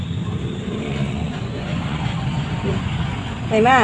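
A steady low engine rumble, like a motor vehicle running nearby. A few words of speech come near the end.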